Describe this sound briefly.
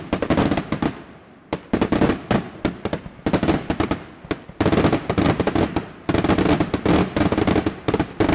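Daytime aerial fireworks.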